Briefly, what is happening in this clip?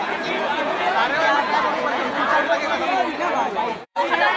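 Chatter of a crowd: many people talking over one another.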